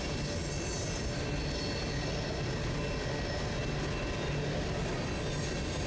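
Freight train of coal hopper cars rolling past: a loud, steady rumble of steel wheels on rail, with thin, high wheel squeals held over it.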